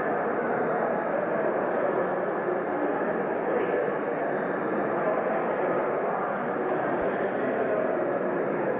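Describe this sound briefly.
Steady babble of many people talking at once in a large hall, with no single voice standing out.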